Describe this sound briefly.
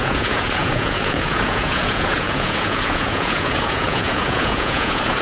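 Heavy rain falling steadily as an even hiss, with a few sharper drop impacts standing out now and then.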